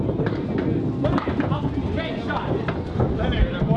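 Candlepin bowling: a small candlepin ball is released onto the lane and rolls, amid many short sharp clacks of pins and balls and a background of chattering voices.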